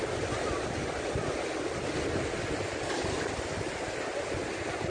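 Steady rush of water pouring through a lake sluice gate, mixed with wind buffeting the microphone.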